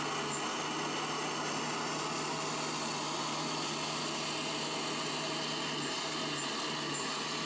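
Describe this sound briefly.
Toyota Hilux pickup's engine held at high revs under load while its tyres spin in mud, clawing up a riverbank. The revs stay steady, dipping briefly a few times.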